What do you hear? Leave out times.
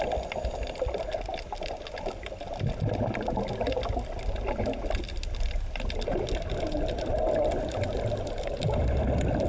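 Underwater, a scuba diver's exhaled regulator bubbles gurgling and rattling in long bursts.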